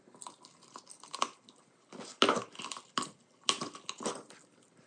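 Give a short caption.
Large kitchen knife cutting a raw duck in half on a wooden board: irregular crunching and snapping as the blade works through skin, joints and bone.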